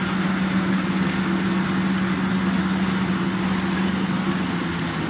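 Kubota DC105X combine harvester's diesel engine and threshing machinery running steadily: a loud, even drone with one strong low tone that dips slightly in pitch near the end.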